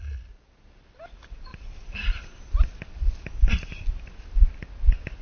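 Heavy low thuds, about two a second, from a handler walking through grass with a body-worn camera, following a tracking dog on a lead. A few short whining sounds from the dog come near the start and at about a second and a half.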